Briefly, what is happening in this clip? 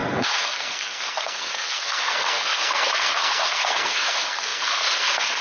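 Small sea waves washing and splashing against shoreline rocks in irregular surges.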